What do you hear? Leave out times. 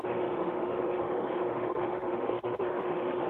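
Steady hum with a couple of even, unchanging tones over a hiss, heard through an outdoor security camera's live audio feed.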